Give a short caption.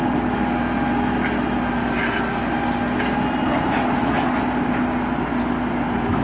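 Builtrite 88-TM truck-mounted grapple loader working: a steady hum of the truck engine and hydraulic pump as the boom and grapple move.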